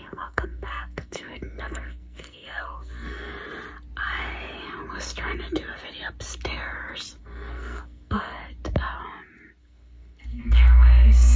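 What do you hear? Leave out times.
A woman whispering, with scattered sharp clicks between the phrases.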